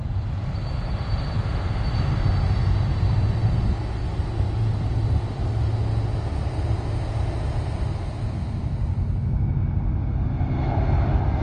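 Jet airliner's engines at takeoff power during the takeoff roll and climb-out: a steady jet noise with a high fan whine, growing louder as a deep rumble builds over the last few seconds.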